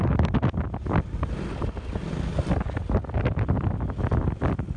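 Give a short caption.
Heavy wind buffeting the microphone on a moving motorcycle, with the motorcycle's engine running underneath.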